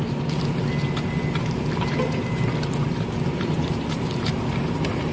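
Small dog licking a soft-serve ice cream cone: faint, wet licking clicks, scattered and irregular, over a steady low hum inside the car.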